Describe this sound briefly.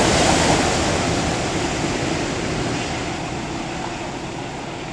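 British Rail Class 37 diesel-electric locomotive's English Electric V12 engine working under power as it approaches, passes close by and draws away with the rail head treatment train.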